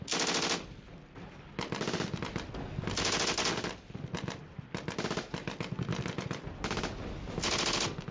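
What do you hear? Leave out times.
Machine-gun fire: about six short automatic bursts of rapid shots.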